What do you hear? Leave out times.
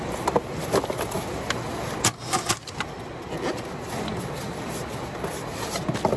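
Steady machinery hum of a warehouse packing line, with scattered knocks and rustles as a cardboard box and plastic-wrapped items are handled at the pack station.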